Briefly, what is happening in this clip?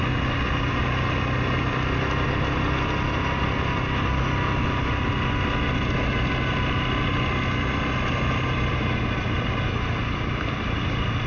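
Suzuki King Quad 750 ATV's single-cylinder engine running under way at a steady pace, its note rising and falling slightly with the throttle, over tyre noise on gravel.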